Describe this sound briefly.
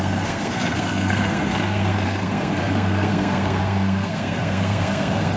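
Kubota combine harvester's diesel engine and threshing machinery running steadily as it cuts ripe rice.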